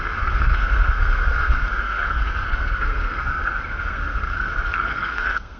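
Creek water rushing through a riffle around a kayak, a steady rush over a low rumble. It cuts off abruptly near the end.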